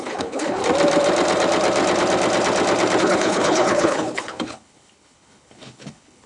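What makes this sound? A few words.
sewing machine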